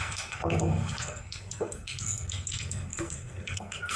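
Batter-coated jackfruit pieces being dropped into hot oil in an aluminium kadhai to deep-fry, the oil sizzling with many small sharp crackles. A louder thump about half a second in.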